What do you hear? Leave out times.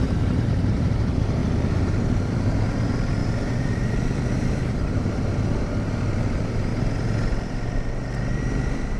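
Royal Enfield Super Meteor 650's 648 cc parallel-twin engine running steadily under way, heard from the rider's seat, its note drifting gently up and down with the throttle. Other motorcycles in the group ride close by.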